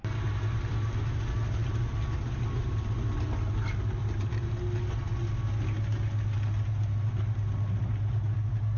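M2 Bradley Fighting Vehicle's diesel engine running steadily, a loud low drone that cuts in abruptly just after the start.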